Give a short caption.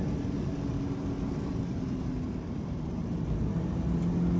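Scion FR-S flat-four boxer engine with an equal-length header and GReddy muffler, pulling hard through winding corners, heard from inside the cabin over steady tyre and road rumble. The engine note rises and falls with the throttle.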